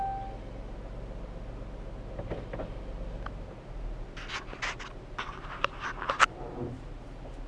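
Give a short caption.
Jeep Cherokee Trailhawk started by push button and idling, heard from inside the cabin.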